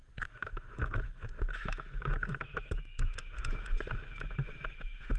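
Handling noise from a wide-angle action camera being moved about: many irregular knocks, taps and rubbing against its microphone, with a low rumble underneath.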